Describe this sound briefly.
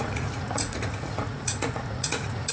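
Chopsticks stirring simmering broth in a stainless steel pot, knocking against the pot's side in several irregular sharp taps, over a low steady hum.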